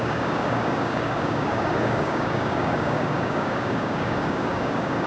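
Steady distant traffic hum, an even wash of road noise with no single vehicle standing out, with a few faint short high chirps.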